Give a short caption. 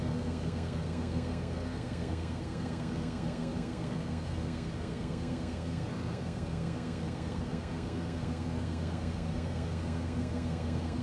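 ATR turboprop's Pratt & Whitney PW127 engines and propellers running steadily, heard inside the cockpit: a constant loud low propeller drone with a stack of steady hum tones over a rushing noise.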